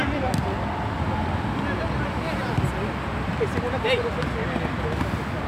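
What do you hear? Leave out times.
Players' voices calling across an outdoor football pitch, heard from a distance over a steady background hiss, with a few sharp knocks of the ball being kicked.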